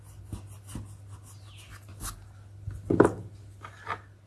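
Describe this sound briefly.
Pencil and rubber eraser scraping on paper in a few short strokes.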